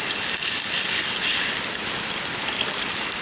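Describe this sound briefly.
Rice, ginger and sesame oil frying in a metal pot over a wood campfire, sizzling with sharp pops.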